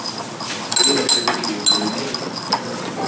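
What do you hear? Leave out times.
A stirring rod clinking irregularly against the inside of a glass beaker as sugar is stirred into water to dissolve it, with people's voices in the background.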